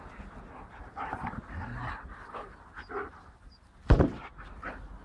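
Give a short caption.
Shepherd dogs panting rapidly close by, with four sharp knocks spread through.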